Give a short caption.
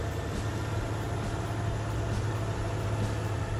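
Heavy vehicle engine sound: a steady low drone with faint whines gliding up and down over it.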